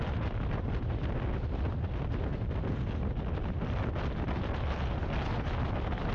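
Steady wind rushing over the microphone of a car-mounted camera, mixed with the low rumble of a car driving at speed on the road.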